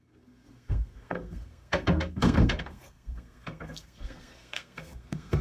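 A run of knocks and thumps from a camera being handled and set up, the loudest about two and a half seconds in.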